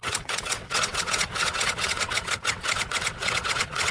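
Typewriter keys clacking in a fast, uneven run of strikes, about eight a second, starting a moment in.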